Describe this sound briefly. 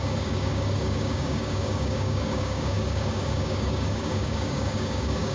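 Steel spoon stirring a thick masala in a metal pot, with scattered clinks and scrapes of the spoon against the pot, over a steady low hum.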